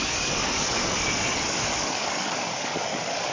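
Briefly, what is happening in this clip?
Ilyushin Il-76's four Soloviev D-30KP turbofans whining as the jet taxis, two high whine tones rising slightly while the engine noise grows louder.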